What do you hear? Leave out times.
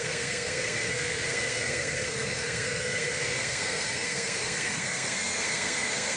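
Homemade propane crucible furnace running, a used hair dryer blowing air into its burner: a steady rush of air and burner flame with a high whine.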